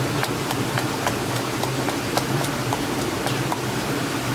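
Wooden pestle pounding in a stone mortar: quick, regular knocks, about three a second, over a steady hiss.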